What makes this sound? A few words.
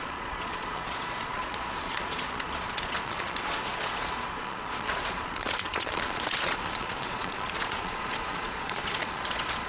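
plastic bag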